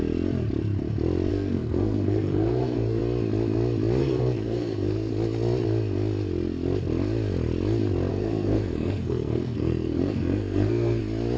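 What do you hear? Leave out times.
YX 140 cc pit bike's single-cylinder four-stroke engine revving up and down as it climbs a rocky dirt trail. Stones clatter and scrape under the tyres, with a few sharp knocks.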